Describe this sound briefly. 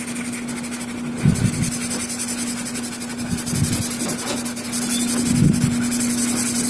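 Red felt-tip marker rubbing across paper as it colours in, over a steady low hum, with a few soft thumps.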